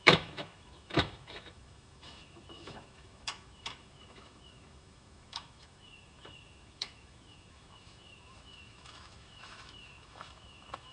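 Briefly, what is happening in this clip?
Sharp knocks and clunks from the folding roof and wall panels of an Aliner A-frame pop-up camper being lowered and latched.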